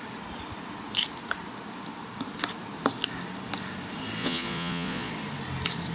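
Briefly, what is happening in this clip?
Metal spoon stirring thick appam batter in a stainless steel bowl, with irregular clinks of the spoon against the bowl's sides.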